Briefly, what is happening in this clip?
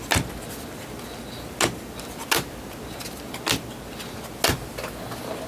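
Stack of Panini Select basketball trading cards being flipped through one card at a time.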